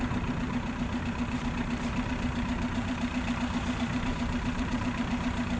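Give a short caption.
A fishing boat's engine running steadily under way, with a constant hum; its note changes abruptly a few times.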